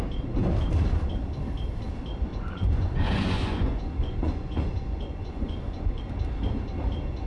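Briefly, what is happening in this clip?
Electric commuter train running along the track, heard from inside the driver's cab: a steady low rumble with occasional knocks of the wheels over rail joints.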